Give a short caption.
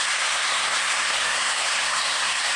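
Fish cake strips sizzling steadily in a hot frying pan with soy sauce just poured in, a constant even hiss.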